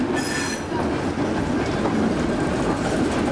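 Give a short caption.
Two ALCO S2 diesel switcher locomotives passing close by, their six-cylinder turbocharged ALCO 539 engines running loud and steady.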